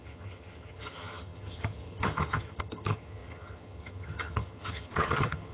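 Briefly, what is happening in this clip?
Clicks and knocks from a metal-cased 3.5-inch IDE hard drive being handled on a desk and a USB-to-IDE adapter being pushed onto its connector.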